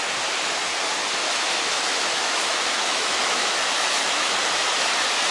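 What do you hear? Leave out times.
Steady wash of small surf breaking and running up a sandy beach.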